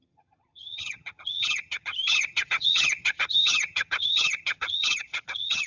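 Grey francolin (teetar) calling. After about a second of quiet, a loud two-part phrase repeats about one and a half times a second: a high rising note, then a lower falling one.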